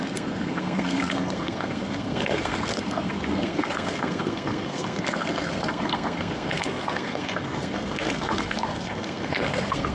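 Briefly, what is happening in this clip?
Kayak paddling.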